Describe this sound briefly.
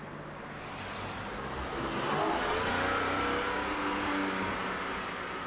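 Cars driving past one after another, their engines accelerating and easing off.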